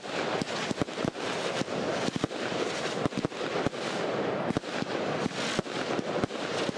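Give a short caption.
Fireworks display firing a dense barrage.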